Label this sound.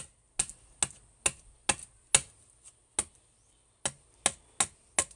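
machete chopping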